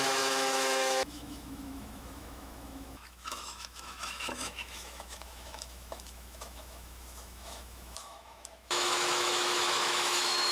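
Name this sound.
power tools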